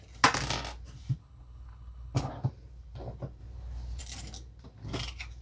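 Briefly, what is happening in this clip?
Diamond painting kit contents being handled: irregular crinkling and rustling of a plastic-wrapped bundle of drill bags, mixed with light clicks and taps of small plastic tools.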